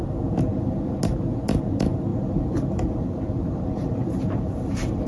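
Light clicks and soft scratchy rustles as a cat treads in a fleece cat bed, its claws catching the fabric: four sharper clicks in the first two seconds, then a few fainter ticks, over a steady low room hum.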